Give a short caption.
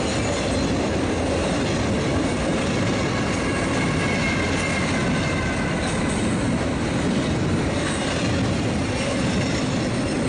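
Intermodal freight train of double-stack container cars rolling past a grade crossing: a steady loud rumble and clatter of steel wheels on the rails, with faint high wheel squeal now and then.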